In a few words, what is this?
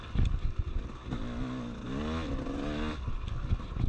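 dirt bike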